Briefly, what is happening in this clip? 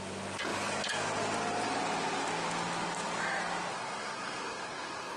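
Wrench and hand tools clicking and clinking on steel as the 17 mm brake caliper bracket bolts are run in and tightened.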